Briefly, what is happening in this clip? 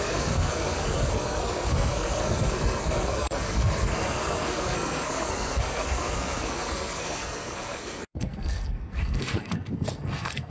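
Car tyre ploughing through standing floodwater: a steady hiss of spray with wind rumbling on the microphone.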